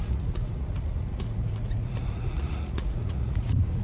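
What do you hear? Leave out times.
Trading cards being handled and flipped through, sliding against each other with faint rustles and small clicks over a steady low hum.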